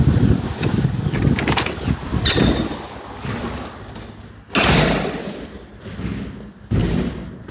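Footsteps crunching on gravel as a phone is carried along, then two loud thumps inside a wooden yurt, the first a little past halfway and a smaller one near the end, the kind a door makes shutting.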